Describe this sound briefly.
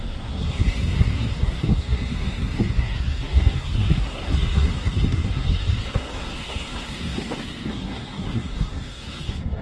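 Ride noise from a mountain bike rolling fast down a dirt singletrack: wind buffeting the camera microphone over a low rumble of tyres on dirt, with many small knocks and rattles from bumps.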